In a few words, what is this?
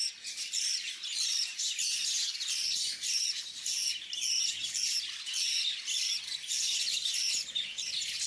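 budgerigar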